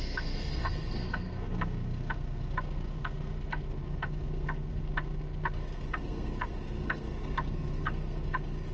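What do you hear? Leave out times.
Semi truck's diesel engine running, heard from inside the cab.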